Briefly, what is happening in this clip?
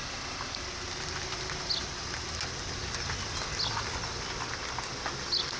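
Outdoor ambience.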